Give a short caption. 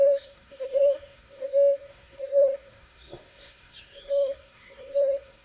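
Ruddy ground-dove (Columbina talpacoti) cooing.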